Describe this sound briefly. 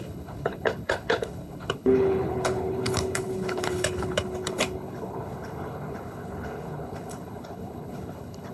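Tableware handled during a meal.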